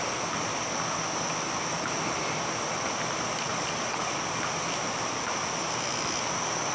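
A steady, high-pitched chorus of insects such as crickets singing in the grass, with a few faint ticks.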